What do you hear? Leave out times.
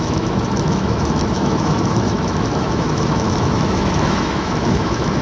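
Car driving along a main road, heard from inside the cabin: a steady mix of engine and tyre noise on the road surface.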